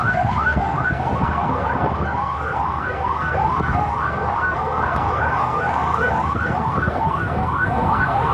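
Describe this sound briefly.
Emergency siren sounding.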